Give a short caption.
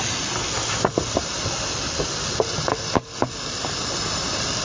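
Steam and water blowing out through the newly fitted boiler blowdown valve of a 1-inch scale Markie live-steam traction engine: a steady hiss as the boiler empties under its remaining pressure after the gas has been turned off.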